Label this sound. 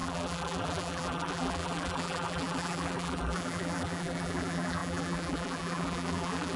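ocean surf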